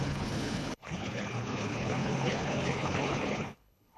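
A vehicle engine running steadily under outdoor noise with faint background voices; the sound drops out briefly about a second in and again near the end.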